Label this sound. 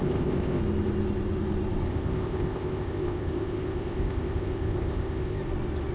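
bus engine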